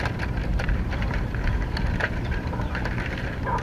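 Thin bamboo strips clicking and scraping against each other and the concrete floor as hands weave them into a basket's star-shaped base, over a steady low background noise. A brief, louder tonal sound comes near the end.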